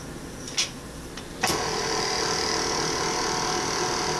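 KitchenAid Artisan stand mixer: a couple of clicks, then the motor switches on with a sharper click about one and a half seconds in. It runs steadily on its lowest 'stir' speed, the flat beater turning through flour and bread sponge.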